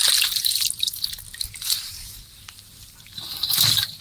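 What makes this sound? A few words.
water splashing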